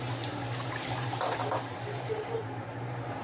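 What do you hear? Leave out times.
Hand-washing dishes at a kitchen sink: tap water running while cups and ceramic plates clink and knock together.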